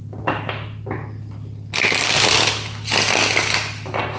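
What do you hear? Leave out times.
A tarot deck being shuffled by hand: scattered soft card sounds.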